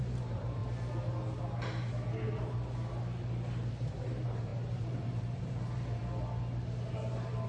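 Steady low hum with faint background voices, and a single sharp click about one and a half seconds in.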